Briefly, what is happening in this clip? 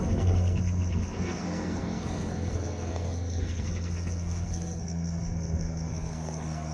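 Steady, rapid insect chirping, like crickets.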